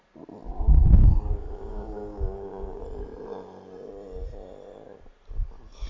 Sound effects > Animals
A monster growling.
Creature, Growling, Monster